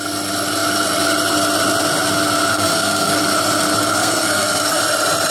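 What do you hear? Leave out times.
Electric espresso coffee grinder running while it grinds beans into a portafilter: a steady motor whir with grinding noise.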